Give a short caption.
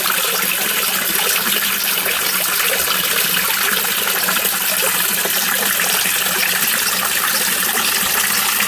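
Backyard pond waterfall: water spilling steadily over a stone spillway ledge and falling in a sheet, a continuous even splashing and trickling.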